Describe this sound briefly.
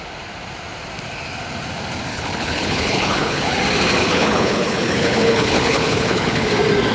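JR West 223 series electric train arriving and running past close by as it brakes. Its motor whine falls steadily in pitch as it slows, over the rumble of wheels on rail.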